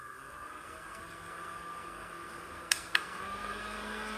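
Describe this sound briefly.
Small clip-base mini fan switched on with a click of its button.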